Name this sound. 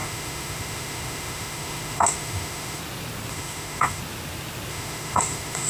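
computer clicks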